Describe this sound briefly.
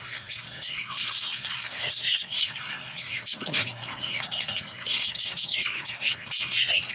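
A colony of budgerigars chattering continuously, a dense mix of warbling and many short high chirps and squawks from many birds at once.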